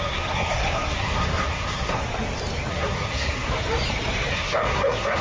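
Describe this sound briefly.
Kalij pheasants calling faintly.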